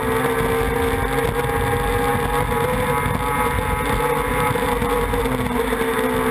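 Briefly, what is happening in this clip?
Racing outboard engine on a tunnel boat running at high speed, a steady engine note that wavers slightly and dips briefly a few times, over the rush of spray from the propeller and lower unit.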